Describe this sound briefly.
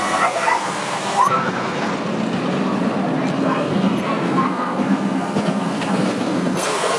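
Stand-up steel roller coaster train running along its track and through its loop, a steady loud rushing noise with a low rumble underneath.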